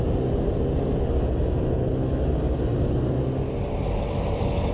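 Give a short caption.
Snowmobile engine running as the sled travels over the snow, its pitch rising and falling.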